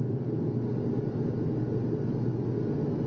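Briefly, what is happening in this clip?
ATR 72-600 turboprop at climb power heard inside the cabin: its Pratt & Whitney PW127M engines and six-bladed propellers make a steady low drone with a strong deep hum.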